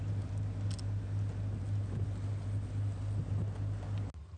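Twin Yanmar marine diesel engines of a Mainship trawler running steadily under way: a deep, even drone with wind rushing over the open helm. About four seconds in, the sound drops off abruptly.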